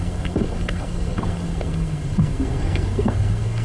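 Low steady motor hum from a small fishing boat, dropping slightly in pitch about three seconds in, with scattered light clicks and knocks.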